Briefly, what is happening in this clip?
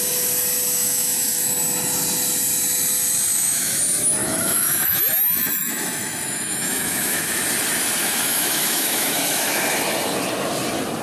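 Jet-Italia Speed 12 model gas turbine running with a steady high whine.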